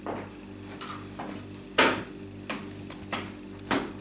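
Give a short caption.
Small metal clicks and taps, irregular and about a dozen of them, as a hinged metal cuff bracelet is turned and handled in the fingers.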